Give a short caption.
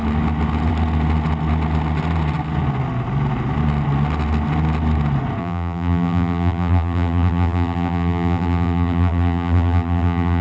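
DJI F450 quadcopter's four motors and propellers buzzing loudly, the pitch drifting up and down as the throttle changes.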